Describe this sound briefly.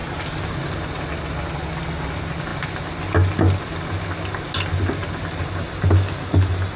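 Battered cauliflower bajji deep-frying in a steel kadai of hot oil: a steady bubbling sizzle.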